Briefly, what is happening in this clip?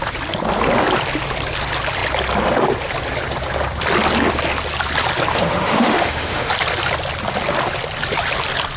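Running water gurgling and splashing continuously.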